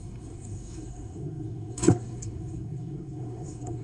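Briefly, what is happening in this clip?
Knife chopping red onion on a wooden cutting board.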